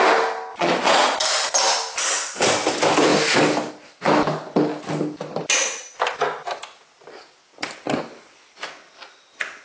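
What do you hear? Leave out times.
Clicks and clacks of a hand-wired mechanical keyboard with unlubricated Cherry Brown switches.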